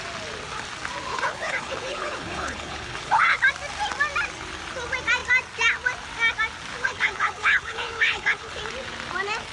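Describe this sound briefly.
Water splashing and running steadily on a splash pad.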